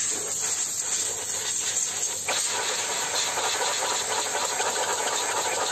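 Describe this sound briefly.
Handheld steam cleaner jetting steam through its wand nozzle in a loud, steady hiss.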